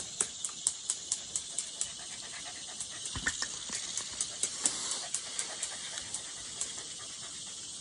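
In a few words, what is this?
dog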